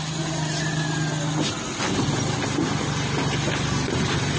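Small engine of a Suzuki mini pickup running as the truck pulls up and stops, then idling steadily; its note shifts about one and a half seconds in. A few light clicks sound over the idle in the second half.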